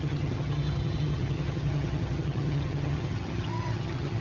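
A small engine runs with a low, rhythmic throb of about nine pulses a second and fades out about two and a half seconds in. Rain hisses on wet ground and puddles throughout, with a brief faint chirp near the end.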